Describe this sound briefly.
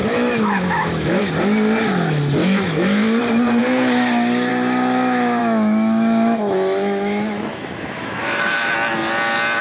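Rally car engines revving hard and falling back through tight turns, with tyres squealing and skidding. Several cars are heard one after another.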